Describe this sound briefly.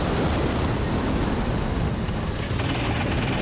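Racing vehicles' engines running together in a dense, steady rumble, with no single engine standing out.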